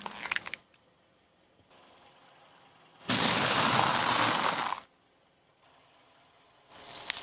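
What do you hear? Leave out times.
Hard, crunchy objects cracking and breaking under a car tyre.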